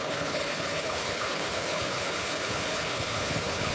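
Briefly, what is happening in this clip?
Car engine starting.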